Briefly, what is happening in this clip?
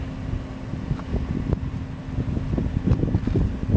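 A 6.5 hp single-cylinder four-stroke gasoline engine running at a steady speed, its even hum underneath.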